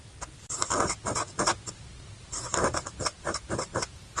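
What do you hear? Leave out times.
A calligraphy pen's steel nib scratching across paper as letters are written, in short stroke-by-stroke scrapes with brief pauses between groups of strokes. Faint.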